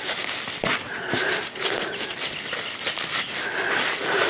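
Plastic bubble wrap crinkling and rustling as it is pulled open by hand, with two sharp snaps about a second apart.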